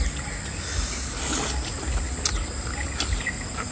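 Insects chirring in a steady high, even drone, with a few faint clicks scattered through it.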